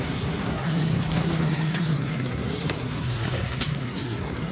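A steady low engine hum, strongest from about one to two seconds in, with a few faint clicks.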